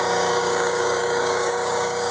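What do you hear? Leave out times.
Electric radio-controlled model Chinook helicopter with twin three-bladed rotors, its motors and rotors running as it lifts off and flies. A steady whine of several tones, shifting a little in pitch.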